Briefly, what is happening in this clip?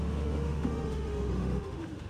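John Deere tractor's diesel engine labouring in deep mud.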